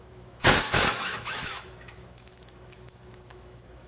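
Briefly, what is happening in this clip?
Cordless power driver spinning a 9/16 socket in four short bursts, backing frame bolts out of a motorcycle's seat subframe, with light metal clicks and rattles between the bursts.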